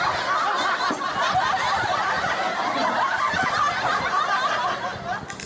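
A woman laughing, a long run of laughter that fades away about five seconds in, followed by a brief hiss near the end.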